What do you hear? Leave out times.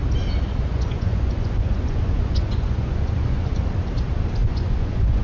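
Open-air ambience: a low rumble of wind on the microphone with faint, scattered bird chirps.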